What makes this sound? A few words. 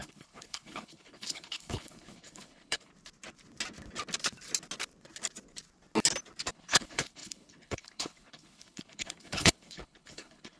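power drill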